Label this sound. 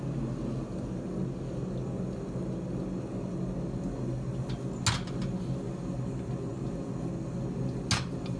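hammer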